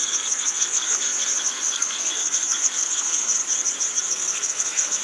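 Night insects, crickets, chirping steadily in chorus: a continuous high trill with a lower chirp pulsing several times a second beneath it.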